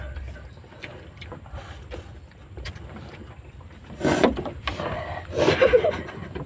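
Close-up eating noises: soft chewing clicks and lip smacks, then two louder wet mouth sounds about four and five and a half seconds in as noodles and fruit are slurped and bitten.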